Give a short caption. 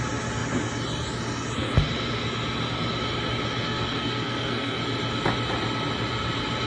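Minute Key kiosk's automated key-cutting machine running while it cuts a key: a steady mechanical whine over a low hum.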